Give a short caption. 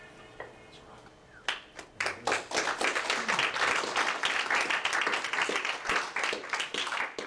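Audience clapping.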